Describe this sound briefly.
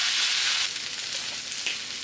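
Dried baby sardines and chopped cabbage sizzling in oil in a black steel frying pan over a gas flame.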